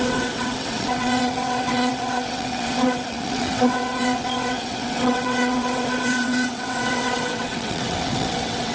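CNC wood-carving router spindle running, a steady whine over cutting noise that swells and fades as it works the wood, with a few brief louder knocks near the middle.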